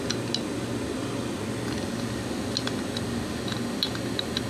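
Scattered light clicks and taps, the loudest a little after three and a half seconds in, from the aluminium intake piece being handled against the engine's cast intake, over a steady low background hum.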